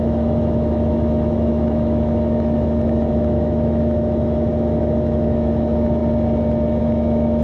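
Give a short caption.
Doosan DX140 excavator running steadily, its engine holding an even pitch with a constant hum.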